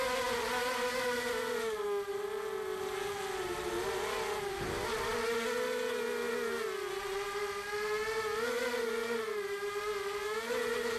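FPV racing quadcopter's electric motors and propellers whining loudly, heard close up from its onboard camera, the pitch rising and falling with the throttle. Near the end the pitch drops sharply and the whine stops as the quad comes down and its motors spin down.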